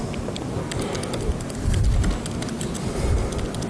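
Laptop keyboard typing: a faint, irregular run of light key clicks as terminal commands are entered.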